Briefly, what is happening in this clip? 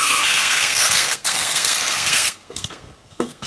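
Aerosol spray can hissing in a long blast into the cylinder block.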